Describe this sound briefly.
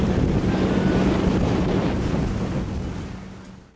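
Wind buffeting the microphone over the steady hum of a sightseeing boat's engine under way, with water noise.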